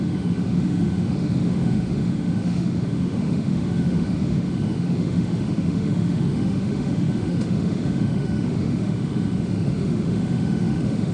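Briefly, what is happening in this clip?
Cabin noise of a Boeing 737-800 in flight: the steady drone of its CFM56-7 turbofan engines and airflow rushing past the fuselage, with a thin steady whine above it.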